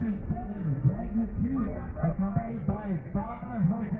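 Several voices calling out at once from youth soccer players and spectators, overlapping with no single clear speaker.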